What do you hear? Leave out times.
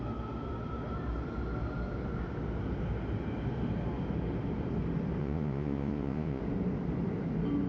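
Electric multiple-unit train pulling out of a station platform.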